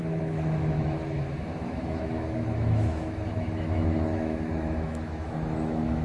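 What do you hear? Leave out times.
Steady engine hum with several held tones over a low rumble, unchanging throughout.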